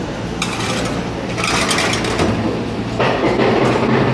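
Metal sheet pan sliding onto an oven's wire rack, scraping and clanking several times, the loudest clanks about three to four seconds in, over a steady low hum.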